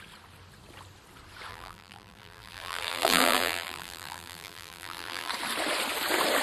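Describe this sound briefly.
Rushing water noise like surf, swelling and fading several times.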